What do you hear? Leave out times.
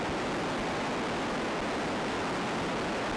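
Steady rushing of a river in flood, so loud that it overloads the microphone into a harsh, hissing noise.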